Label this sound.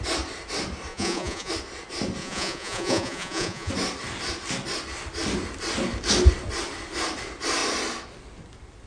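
breathing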